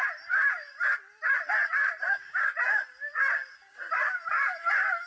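A dog on a scooter towline barking in rapid, high-pitched yelps, about two or three a second without letup, while held back at the start.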